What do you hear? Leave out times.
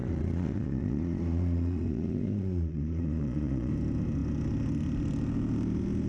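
Trail bike's single-cylinder engine pulling up through the gears.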